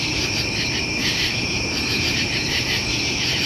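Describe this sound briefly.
Crickets chirping in a steady night chorus: a continuous high trill with a fast pulsing running through it.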